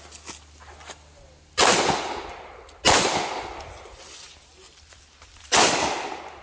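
Four pistol shots in two pairs, the shots in each pair about a second and a quarter apart, each one ringing out with an echo that dies away over about a second.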